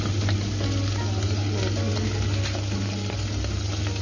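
Butter sizzling as it melts in a stainless steel pot: a steady hiss with scattered sharp pops. A steady low hum runs underneath.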